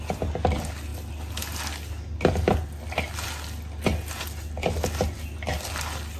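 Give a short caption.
A hand tossing and squeezing shredded boiled chicken, fresh spinach leaves and corn in a ceramic bowl: soft, irregular rustling and squishing with occasional light knocks against the bowl.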